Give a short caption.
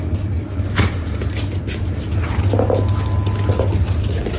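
Small dogs' claws tapping and scrabbling on a laminate floor as they play.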